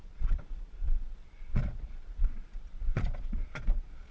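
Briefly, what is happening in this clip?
Footsteps on rock and gravel under a canoe carried overturned on the shoulders.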